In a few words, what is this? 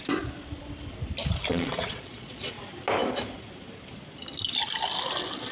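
liquid pouring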